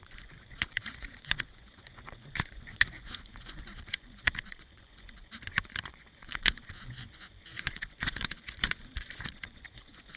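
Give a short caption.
Irregular sharp clicks and knocks heard underwater through a camera lowered on a mackerel handline, as hooked mackerel jerk the line and rig against it.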